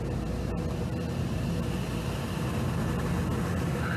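Carbonated soda being poured from a bottle into a glass and fizzing: a soft, steady hiss that grows slightly louder in the second half.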